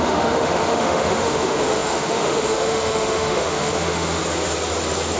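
Diesel engine of a loaded Hino light dump truck running steadily as the truck drives close past, with a hiss of tyres and air that swells about one and a half seconds in as it comes alongside.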